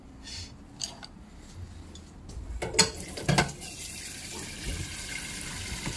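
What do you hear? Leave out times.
A few knocks of cookware.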